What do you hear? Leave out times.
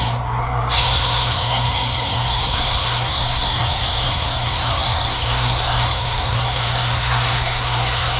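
Airbrush hissing as it sprays paint, over a steady electric hum.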